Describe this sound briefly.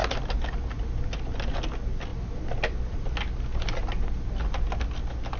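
Typing on a computer keyboard: a fast, uneven run of keystroke clicks, over a steady low hum.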